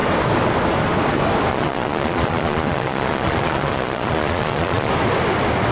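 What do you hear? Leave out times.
Rushing water of a river waterfall and rapids: a loud, steady, unbroken roar.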